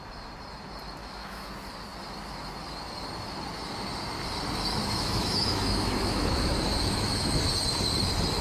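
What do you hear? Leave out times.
Nine-car GWR Class 800 bi-mode train pulling into the platform and slowing.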